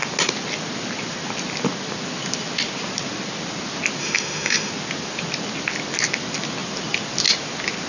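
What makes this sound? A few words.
cat chewing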